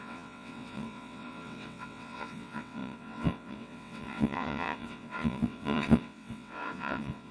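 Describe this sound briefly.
Mountain bike rattling over a rocky dirt trail: tyres rumbling on gravel and a rapid clatter of sharp knocks from the bike jolting over stones.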